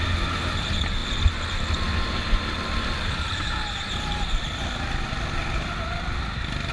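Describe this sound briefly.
Go-kart motor heard from on board while racing.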